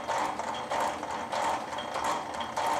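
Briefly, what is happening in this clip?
Rhodes 7-inch metal shaper running: the ram strokes back and forth in a steady, even rhythm of mechanical clatter as the tool takes a cut across an aluminum casting.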